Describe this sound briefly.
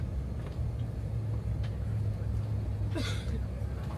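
Steady low rumble inside the Airbus A380's cabin as the aircraft rolls on the ground after landing.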